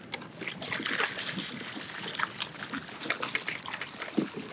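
Irregular splashing with scattered knocks and clicks as a hooked fish thrashes at the surface while being landed beside a kayak.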